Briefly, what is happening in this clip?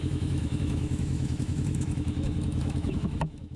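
Quad bike (ATV) engines idling with a steady low chugging.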